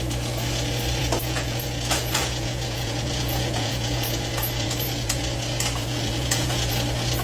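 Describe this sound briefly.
Food sizzling in a frying pan, with scattered crackles and stirring scrapes, over a steady low hum.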